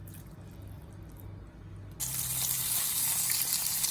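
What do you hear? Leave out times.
Stovetop cooking: water sloshing in a pot with knocks and clinks of pans and utensils.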